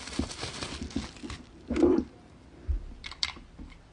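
Clear plastic wrapping crinkling and rustling in the hands as it is pulled off a small warmer bulb, for about the first second and a half. Then it goes quieter, with a soft knock about two seconds in and a few light clicks a little after three seconds.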